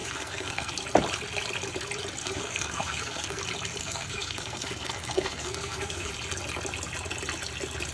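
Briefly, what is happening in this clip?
Steady rush and trickle of circulating water in a large aquarium, the flow stirring the surface.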